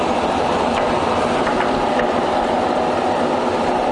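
Harrison M400 centre lathe running, a steady mechanical hum and gear noise from the headstock, with a few light clicks as the speed controls are worked.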